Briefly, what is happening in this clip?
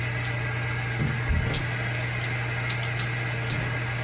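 Bathroom faucet running steadily into a sink, with a steady low hum underneath and a few brief sharp sounds.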